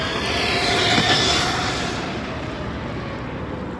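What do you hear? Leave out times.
Traxxas Stampede 4x4 RC monster truck with a 4,350 kV brushless electric motor on a 2S LiPo, making several fast passes across the asphalt. Its motor and drivetrain whine rises and falls in pitch with each pass.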